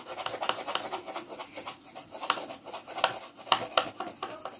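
Blue colored pencil shading a coloring-book page: quick back-and-forth strokes scratching faintly on the paper.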